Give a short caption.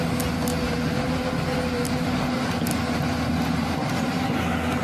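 A motor-vehicle engine running steadily, an even hum that holds one pitch with no revving.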